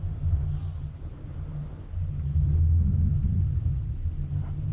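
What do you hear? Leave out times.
Wind buffeting the microphone of a selfie-stick action camera as a tandem paraglider flies.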